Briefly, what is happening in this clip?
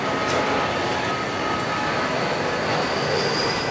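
Jet aircraft engines running.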